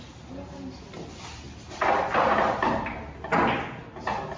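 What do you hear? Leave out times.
Pool balls clacking together in several sharp knocks.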